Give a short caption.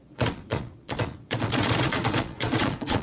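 Typing on a Privileg typewriter: keystrokes in quick runs of sharp clicks with short pauses between words.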